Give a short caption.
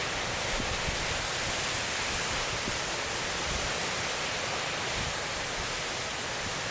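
Strong nor'easter wind, gusting to 30–40 knots, with storm waves breaking across the bay: a steady rushing hiss with an uneven low rumble of gusts underneath.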